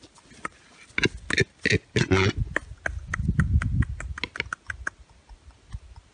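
Western capercaillie cock in display, giving a series of dry clicks at about five a second midway through. A few louder clacks come just before the run.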